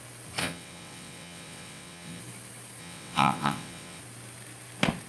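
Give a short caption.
Blue crabs sizzling softly in butter sauce in a frying pan over a steady low hum.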